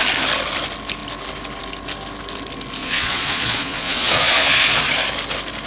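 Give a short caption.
Crinkling of a thin plastic disposable glove and soft handling of wet, salted fish pieces and onion being scooped by hand from a steel pot into a steel pan.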